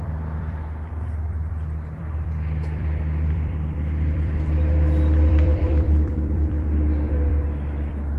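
A motor vehicle's engine, a steady low rumble that swells about four and a half to six and a half seconds in, with a faint hum on top, then eases off again.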